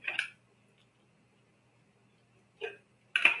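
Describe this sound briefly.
A short non-speech vocal noise from a man.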